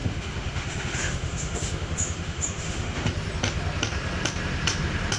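A steel rod knocking a piston's gudgeon pin out of its bore: a regular row of sharp metal taps, about two and a half a second, from about halfway through, with lighter clicks before it.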